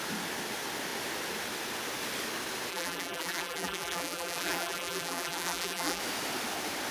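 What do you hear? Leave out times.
A waterfall pouring over rocks into a pool: a steady rush of falling water.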